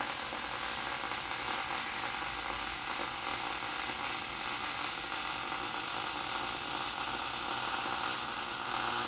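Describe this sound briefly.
Lincoln Electric 140 MIG welder's arc crackling steadily while a bead is run on the steel stack pipe.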